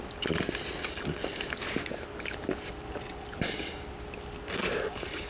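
A man chewing a mouthful of chili cheese tater tots, with scattered small clicks through the chewing.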